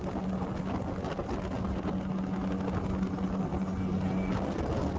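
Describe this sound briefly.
Small aircraft's engine and propeller running steadily in level flight: a constant low hum over a dense rush of air noise.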